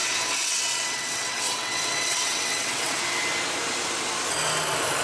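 Table saw cutting through a pine board: the steady whine and hiss of the blade working through the wood, with a change in the sound about four and a half seconds in.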